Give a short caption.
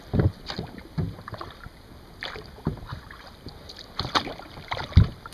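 Paddle strokes from an inflatable boat.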